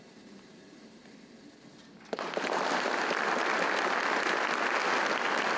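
A hush of about two and a half seconds, then an audience starts applauding suddenly and keeps clapping steadily, marking the end of the band's performance.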